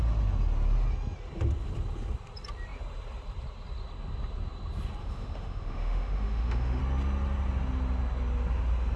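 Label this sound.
diesel engine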